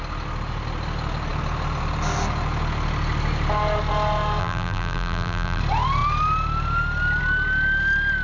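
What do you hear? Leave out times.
Emergency-vehicle sirens going off together: two slow wails that rise and fall, bursts of quick yelping, and several long horn blasts in between, over a steady low engine rumble.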